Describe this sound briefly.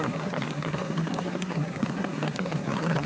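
Rain falling steadily onto a lake: an even hiss with many small, sharp drop ticks.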